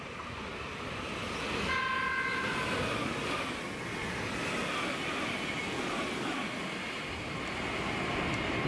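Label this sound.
train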